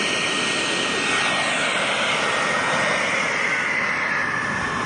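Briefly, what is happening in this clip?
SimJet 1200 model jet turbine in a 1/5-scale RC car running steadily, a loud jet rush with a high whistling whine that slowly rises and falls in pitch.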